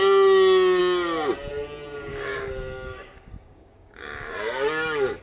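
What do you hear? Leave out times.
Red deer stag roaring during the rut.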